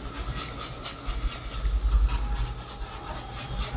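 Wire whisk stirring chili gravy in a saucepan: a faint, rhythmic swishing scrape of about three strokes a second.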